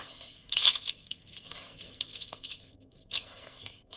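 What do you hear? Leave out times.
Dry, crunchy sand-cement mix being crushed between fingers and let fall into a stainless steel bowl.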